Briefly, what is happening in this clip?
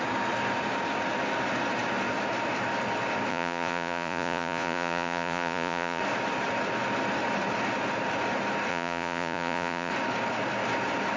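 Milling machine spindle and cutter machining a valve relief into a diesel piston crown. The steady cutting noise carries a constant high whine and holds even throughout.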